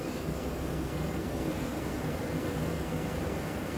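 Inside the cab of a moving bus: its engine running steadily at cruising speed with a constant low hum, over road noise from the tyres.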